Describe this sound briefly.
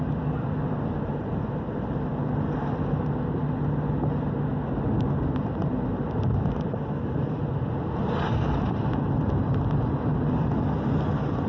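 Engine hum and road noise heard from inside a moving vehicle: a steady low engine note with constant rushing noise.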